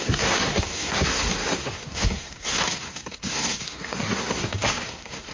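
Plastic bin bag and bagged-salad packaging crinkling and rustling in irregular bursts as gloved hands rummage through them.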